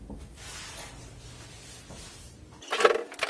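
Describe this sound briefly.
An aluminium saw guide rail is set down and shifted into place on a solid wood tabletop.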